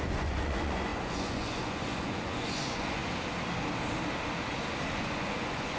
Vila Madalena - R. Dr. Paulo Vieira, 010 - Sumarezinho, São Paulo - SP, 01257-010, Brasil - Metrô Vila Madalena
#SaoPaulo #SP #Metro #VilaMadalena #Vila #Madalena #Underground #Subway
São Paulo - SP, Brazil